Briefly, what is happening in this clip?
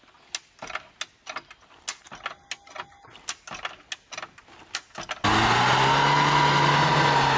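Lada Niva 4x4 engines revving hard in several short off-road clips, the engine note climbing and falling as the wheels spin in mud.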